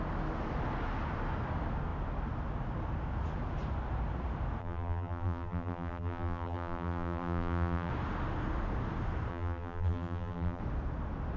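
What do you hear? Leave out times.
Steady road noise of a car cruising at highway speed: tyre and wind rush over a low engine hum.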